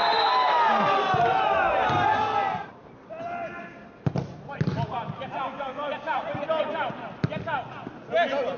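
Several voices shouting at once as a player is brought down in a tackle. Later come three sharp thuds of a football being struck, with players calling out between them.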